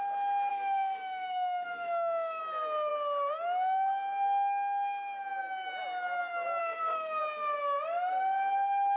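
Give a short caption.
A siren wailing in a repeating cycle.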